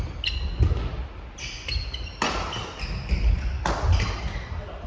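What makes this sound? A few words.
badminton racket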